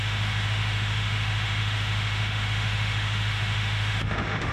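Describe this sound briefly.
Car engine idling steadily while hot transmission fluid pours from under the car and splashes into a drain pan.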